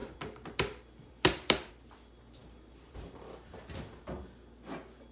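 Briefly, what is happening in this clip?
Kitchen handling noises: a string of sharp knocks and taps of things being moved and set down.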